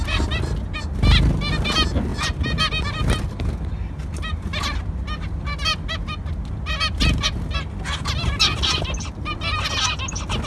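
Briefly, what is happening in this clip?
Zebra finches calling: a busy stream of short, high calls in quick succession, often overlapping.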